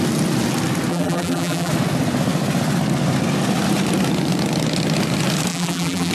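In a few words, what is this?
motorcycle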